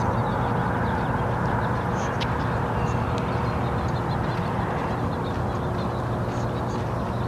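Outdoor dawn ambience: faint, scattered short bird chirps over a steady low background rumble, with a faint steady hum underneath.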